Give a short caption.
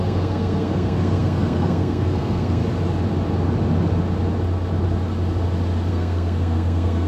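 Car driving on a wet highway in rain, heard from inside the cabin: a steady low drone of engine and road noise with tyre noise from the wet road surface.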